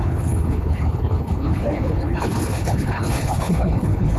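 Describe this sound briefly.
Indistinct background voices and chatter over a low, steady rumble.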